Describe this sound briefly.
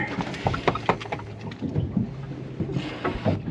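Scattered knocks, taps and scrapes on the fiberglass deck as a freshly caught blackfin tuna is handled beside a bucket, over a low steady hum.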